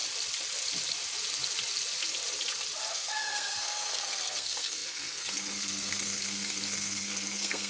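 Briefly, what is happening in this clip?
Chunks of fish frying in hot oil in a pan.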